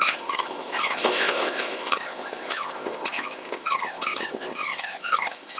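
Many short, high-pitched animal cries that rise and fall and overlap one another, with a brief rush of noise about a second in.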